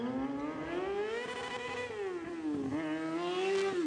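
Sport motorcycle engine revved hard and high. Its pitch climbs, falls back, climbs again, then drops sharply about four seconds in.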